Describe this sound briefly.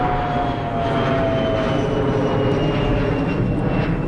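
Airplane flying over: a loud, steady engine noise whose pitch falls slowly as it passes.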